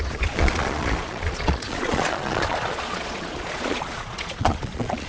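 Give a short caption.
Seabird Discovery kayak being paddled on a river: water splashing from the paddle strokes, with sharp knocks now and then and wind rumbling on the microphone.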